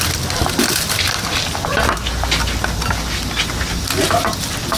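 Hands rubbing salt and pepper into a large whole fish on a stainless steel tray: irregular wet slaps, scrapes and clicks, with one sharper click about two seconds in.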